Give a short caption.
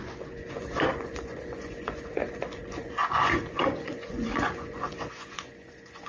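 Gloved hand rubbing dry spice rub into a whole tilapia on a plastic cutting board: scattered soft rubbing and handling sounds with a few sharp knocks.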